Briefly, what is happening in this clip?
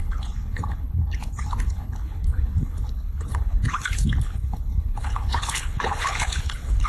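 Water sloshing and dripping in a small basin as hands scoop it over and rub a baby monkey being bathed.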